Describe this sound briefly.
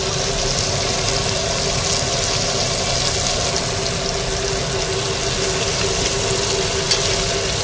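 Chicken skin deep-frying in hot oil: a steady sizzle over a constant hum.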